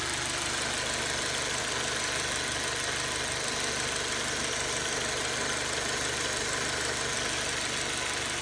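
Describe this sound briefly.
2005 Audi A4 B6's 1.8-litre turbocharged four-cylinder engine idling steadily.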